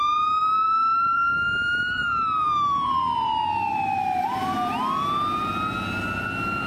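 Fire engine siren wailing. It rises slowly in pitch, falls, and starts a fresh rise about four and a half seconds in, with the truck's engine rumbling low underneath as the pumper pulls away.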